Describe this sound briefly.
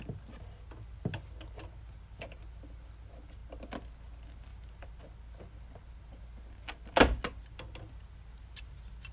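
Pliers working a spring clamp off a coolant hose: irregular metallic clicks and knocks, three of them much sharper than the rest, over a steady low hum.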